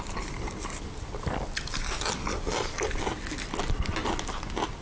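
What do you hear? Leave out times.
A person biting and chewing a fried chicken drumstick close to a clip-on microphone: soft crunches and mouth sounds.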